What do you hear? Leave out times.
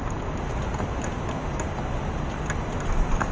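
A mourning dove pecking seed from a plastic dish makes light, irregular ticks.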